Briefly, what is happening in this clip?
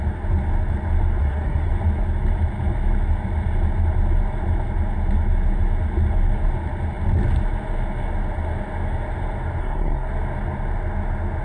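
Steady engine and tyre noise of a moving car, heard from inside the cabin, with two faint knocks along the way.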